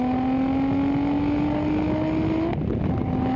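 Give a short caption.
Audi S4 B5's twin-turbo V6 exhaust, heard close up at the rear of the car under hard acceleration: the engine pitch climbs steadily through each gear.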